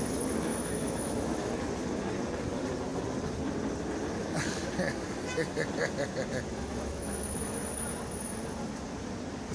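City street traffic: cars and vans driving past with a steady road rumble. A short run of quick high chirps comes about five to six and a half seconds in.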